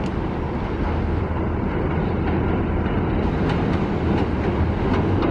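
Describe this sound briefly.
New York City subway train running with a continuous rumble of wheels on rail.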